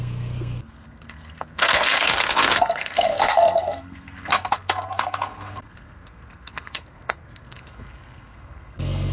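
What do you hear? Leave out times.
Car tyre rolling over and crushing a run of objects, including plastic forks, an egg, a plastic bottle and soft red fruit: several bursts of sharp cracking, snapping and crunching. The car's engine runs with a low steady hum under some of the bursts.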